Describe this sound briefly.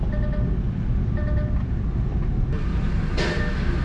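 Steady low rumble of site machinery.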